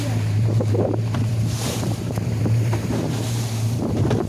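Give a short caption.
Small boat's engine running with a steady low hum as the boat crosses choppy sea. Wind buffets the microphone in gusts, mixed with the rush and splash of water along the hull.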